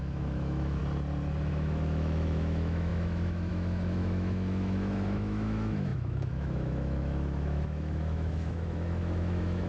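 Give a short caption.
Motorbike engine running under load, heard close up from on the bike.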